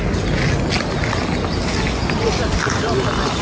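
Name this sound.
bird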